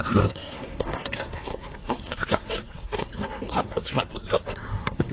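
Close-miked wet sucking and slurping at the end of a roasted marrow bone, a quick run of smacking clicks as she tries to draw the marrow out, with a louder smack near the end.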